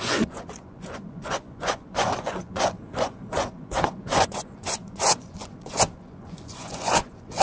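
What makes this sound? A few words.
brush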